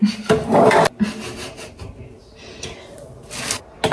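Plastic scraping and knocking as the bowl of a small food processor is handled and twisted off its motor base. A loud scrape in the first second stops suddenly, followed by a click and fainter rubbing.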